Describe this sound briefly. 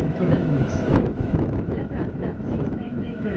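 Rhaetian Railway Bernina line train running, heard from inside the carriage: a continuous wheel-on-rail rumble with scattered clicks.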